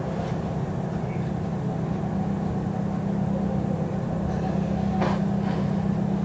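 Steady low background hum, with a faint brief sound about five and a half seconds in.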